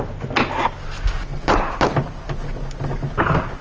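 Screwdriver working a stubborn screw out of a plastic car door trim panel: a few sharp clicks and taps with short scraping sounds between them.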